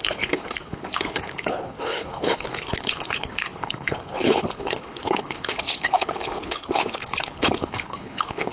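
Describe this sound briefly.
Close-miked eating sounds: wet chewing, sucking and slurping of a saucy braised fish dish and a soft green pepper, with sharp clicks of chopsticks against the plate.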